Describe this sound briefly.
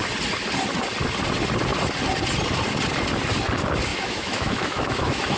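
Railway noise of an express train's coaches rushing past close alongside a moving suburban train: a steady rush of wind and wheels with a rattle of clicks over rail joints and a wavering whine.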